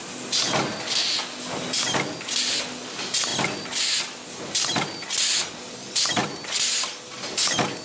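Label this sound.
punch press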